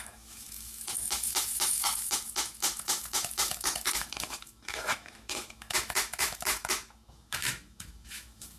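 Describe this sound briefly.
Diamond painting handling sounds: small resin drills clicking and rattling in a plastic drill tray and being tapped onto the canvas with the drill pen, in quick runs of clicks broken by pauses of single ticks.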